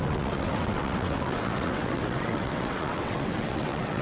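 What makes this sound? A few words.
jet engine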